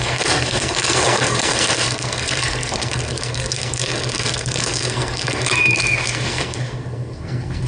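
Foil balloon crinkling and crackling as it is handled, with a brief high squeak about five and a half seconds in; the crinkling dies down near the end.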